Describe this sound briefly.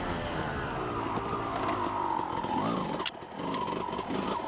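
Yamaha YZ250 two-stroke dirt bike engine ridden hard, its pitch climbing and dropping again and again with the throttle and gear changes.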